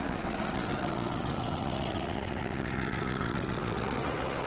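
12-valve Cummins 5.9 inline-six turbo diesel, freshly fitted with a bigger turbo, running steadily at low speed as the truck rolls past close by. The owner can't tell whether its new note means an exhaust leak or is just how it runs with the new turbo.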